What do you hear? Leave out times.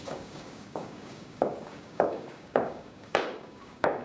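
Footsteps: a person walking across a hard floor.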